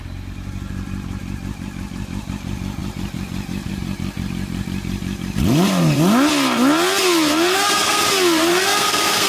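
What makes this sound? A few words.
motorcycle engine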